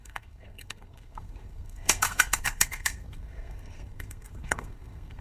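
Close-miked handling of crisp pani puri shells and filling: scattered clicks and crackles, with a quick run of sharp cracks about two to three seconds in.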